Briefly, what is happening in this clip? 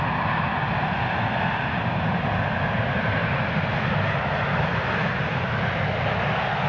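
Boeing 737-200's Pratt & Whitney JT8D turbofans at takeoff power through the takeoff roll and climb-out: loud continuous jet noise.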